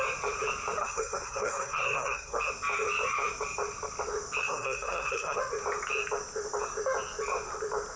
Behind the church, in the small village of Praia do Sono, toads are singing. Beach in background very far away...
Recorded by a MS Setup Schoeps CCM41+CCM8 in a Zephyx Windscreen by Cinela
Recorder Sound Devices 633
Sound Reference: BRA170219T10
19 February, 23:00